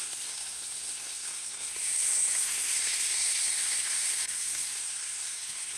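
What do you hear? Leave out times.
Chicken breasts sizzling as they fry on a flat griddle pan.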